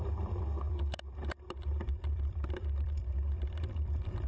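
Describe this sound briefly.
Steady heavy rumble of wind and trail vibration on a handlebar-mounted camera as a mountain bike rides fast over a dirt trail, with the bike and mount rattling.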